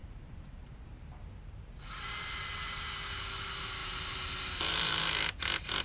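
Cordless drill-driver driving a screw: the motor starts about one and a half seconds in with a steady whine, gets louder as it bears down, stops, then gives two short bursts.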